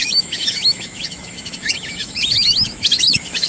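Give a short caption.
Recorded wild duck calls.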